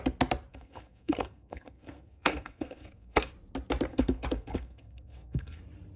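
Soft pink slime being squeezed and stretched by hand, giving off irregular sticky clicks and crackles.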